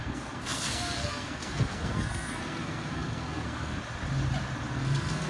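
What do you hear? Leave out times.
Autocar Xpeditor front-loader garbage truck's engine running as it pulls away and drives past.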